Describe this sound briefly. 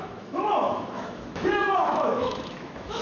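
Men's voices calling and shouting in a large echoing room, with scattered sharp thuds of boxing gloves landing during sparring.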